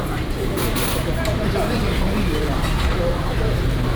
新竹都城隍廟, Hsinchu City - in the temple
Walking in the square of the temple, Many street vendors